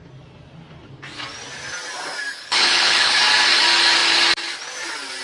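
An electric power tool whirring, unseen in the picture. It starts about one and a half seconds in with a wavering high whine, runs loud and even from about two and a half to four and a half seconds in with abrupt start and stop, then drops back to a quieter whir.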